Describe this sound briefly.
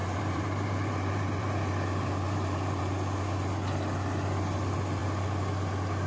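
Sperry-New Holland 8070 combine harvester running steadily with a deep, even hum while its unloading auger pours threshed wheat grain.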